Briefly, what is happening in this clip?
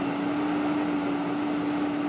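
Diesel engine of a Mercedes-Benz heavy-haul tractor unit running under load as it creeps forward with a heavy tank load, its note climbing slowly and dropping back sharply several times over a steady wash of running noise.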